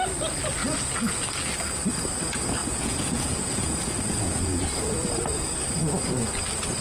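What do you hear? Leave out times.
Seven-week-old German Shepherd puppies giving scattered short yips and whines as they chase a flirt-pole lure, over a steady high drone of insects.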